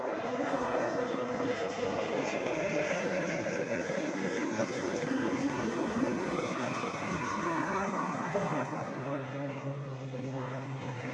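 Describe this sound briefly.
Air Tractor AT-802AF Fire Boss's Pratt & Whitney PT6A turboprop and propeller running at power as the floatplane flies low past.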